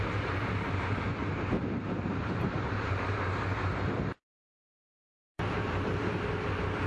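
Engine of a small passenger boat idling at the pier, a steady hum. It cuts out completely for about a second after five seconds, then resumes.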